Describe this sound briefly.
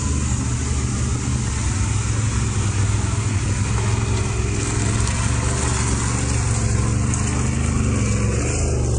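ATV engine running steadily under way, with a constant high hiss over it.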